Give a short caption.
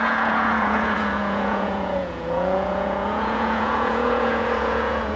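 Jeep Wrangler's Pentastar V6 through a Magnaflow exhaust, working hard under load as the Jeep climbs a sand dune.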